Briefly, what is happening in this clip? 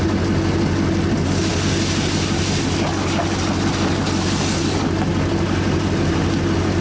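Marine Power 5.7-litre fuel-injected V8 inboard engine idling steadily on its first test run after installation, cooled with water drawn from a bucket.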